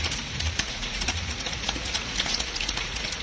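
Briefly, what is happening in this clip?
Steady rain falling on leafy garden plants and trees: an even hiss dotted with the fine ticks of individual drops striking leaves.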